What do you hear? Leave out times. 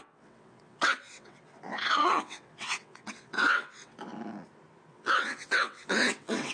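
An 8-week-old Shiba Inu puppy barking in clusters of short yaps.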